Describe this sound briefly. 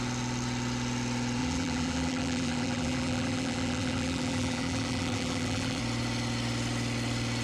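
John Deere tractor's six-cylinder diesel running steadily at high revs while it is tested on a PTO dynamometer, a deep, even roar.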